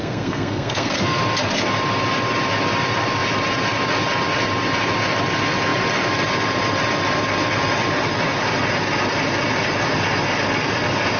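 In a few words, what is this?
computer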